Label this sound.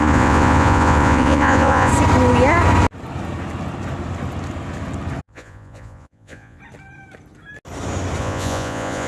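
road roller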